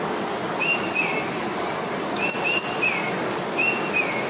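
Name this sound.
songbird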